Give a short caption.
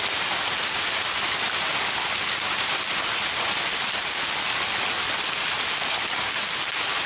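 Steady rain falling on the surface of a small garden fish pond.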